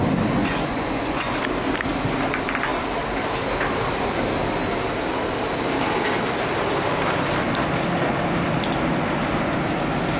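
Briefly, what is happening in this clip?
Steady mechanical rumble and hum inside the ferry M/V Matanuska running through rough seas.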